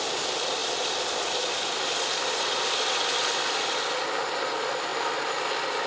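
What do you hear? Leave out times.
Diesel locomotive engines running.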